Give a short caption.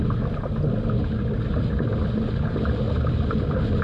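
Water rushing and splashing along the hulls of a Hobie Tandem Island trimaran sailing at speed, with steady wind buffeting the microphone.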